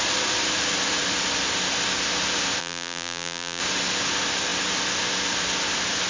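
Teande electric pressure washer running under load with the trigger held: a steady hiss of water spraying from a 40-degree nozzle over the hum of the electric motor and pump, which sets in at the start. The system is holding about 1300–1400 PSI of working pressure.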